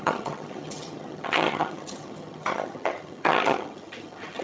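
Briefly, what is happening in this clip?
Parts and packaging handled and rummaged through.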